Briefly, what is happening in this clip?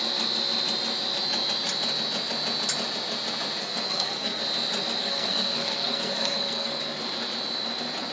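SHJ-30 twin-screw plastic extrusion line running: its electric drive motors and gearbox hum steadily under a high, steady whine. A few faint ticks come through now and then.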